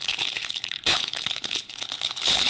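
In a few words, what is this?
plastic wrapper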